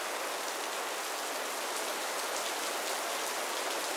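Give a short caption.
Heavy rain falling steadily: a dense, even hiss of raindrops that never lets up.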